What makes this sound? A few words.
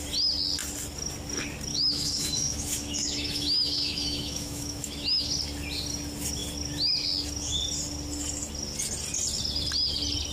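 bird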